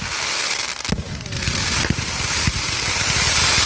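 A ground-launched firework fires gold comet tails with a steady loud hissing rush. A new volley goes off about once a second with a sharp crack, under a scatter of crackling pops.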